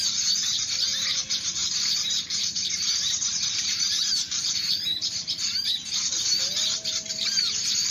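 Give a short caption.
Many small birds chirping and twittering without pause, a dense high-pitched chorus.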